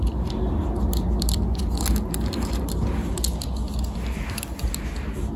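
Fingers handling a small die-cast Majorette Bentley Continental GT toy car, giving scattered light clicks and rustling over a steady low rumble.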